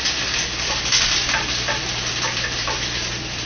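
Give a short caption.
Diced onions sizzling in oil in a frying pan as they soften: a steady hiss with scattered crackles.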